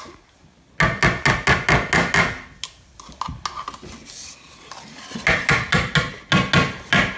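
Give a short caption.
A utensil knocking fast against the side of a container while mixing.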